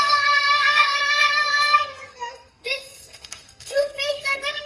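A young boy's voice singing or chanting long held notes without words, wavering slightly in pitch, in two loud phrases with a short break about halfway through.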